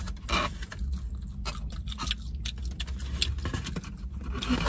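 Paper food wrapper crinkling and rustling as it is handled and opened, a run of irregular small crackles.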